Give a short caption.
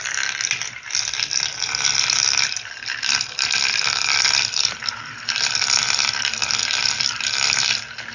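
Water churning and splashing inside a motorized tornado-vortex toy, a rushing hiss that swells and fades with a rattling edge.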